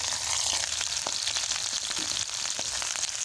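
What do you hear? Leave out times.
Sliced red onions and pre-cooked goat meat frying in hot oil in a pot: a steady, high hiss of sizzling with fine crackling throughout.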